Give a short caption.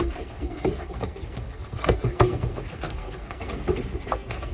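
German Shepherd–Husky mix puppies playing on a wooden deck: claws and paws pattering and scuffling on the boards in many quick taps, with soft low growls and grumbles as they wrestle.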